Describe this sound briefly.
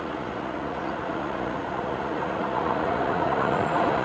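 Diesel-hauled heavy freight train passing close by.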